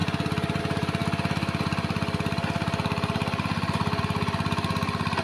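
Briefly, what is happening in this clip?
VST power tiller's single-cylinder diesel engine running steadily under load as its rotary tines till a flooded paddy field.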